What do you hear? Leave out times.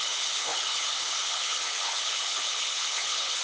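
Large sawmill band saw running and ripping through a heavy timber balk: a loud, steady, high-pitched hiss that holds without a break. A single short click sounds late on.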